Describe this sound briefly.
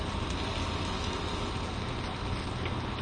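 Stir-fry simmering and sizzling in a wok of sauce, a steady crackling hiss with bubbling.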